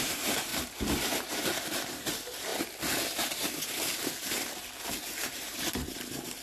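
Thin clear plastic bag crinkling and rustling as hands open, fill and twist it, with many small irregular crackles.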